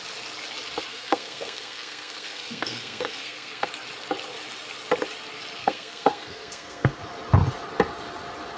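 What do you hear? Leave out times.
Peeled shrimp sizzling in butter in a frying pan, with a wooden spatula knocking and scraping against the pan as they are stirred.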